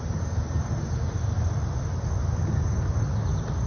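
Steady outdoor background: a high insect chirr over a low rumble.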